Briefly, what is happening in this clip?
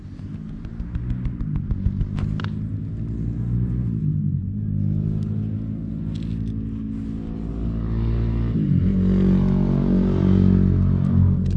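Cat purring right against the microphone, a low steady rumble that grows louder.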